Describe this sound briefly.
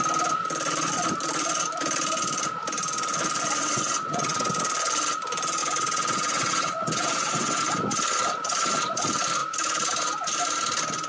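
Wood lathe running with a steady high whine while a hand-held gouge cuts a spinning wooden blank, with irregular scraping ticks and knocks as the tool bites.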